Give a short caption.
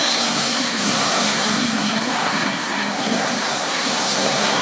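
Light turbine helicopter of Bell 206 JetRanger type running on the ground: steady engine noise with a thin high whine held throughout.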